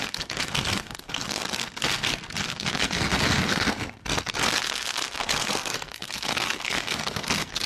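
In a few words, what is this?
snack packet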